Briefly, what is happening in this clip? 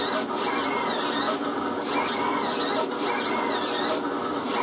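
Laser engraver at work.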